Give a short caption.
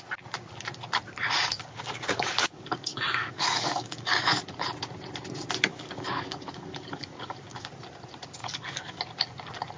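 Close-miked mukbang eating sounds: chewing and biting into spicy braised chicken and glass noodles, with many irregular soft smacks and clicks.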